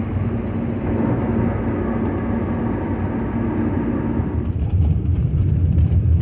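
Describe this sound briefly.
Steady road and engine rumble inside the cabin of a moving 2019 Ford Transit van.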